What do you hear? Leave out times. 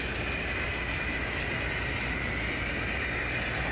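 Small electric motor of a battery-powered TrackMaster toy engine whirring steadily as it pulls a wagon along plastic track and up a spiral ramp.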